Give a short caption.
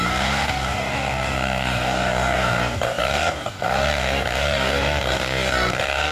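Small tractor's engine running under load as it drives through a muddy water pit, its pitch swinging up and down as the throttle is worked.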